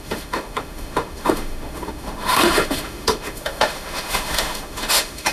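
Light rustles and small clicks of a cardboard trading-card blaster box being handled and opened, with one louder snap about two and a half seconds in.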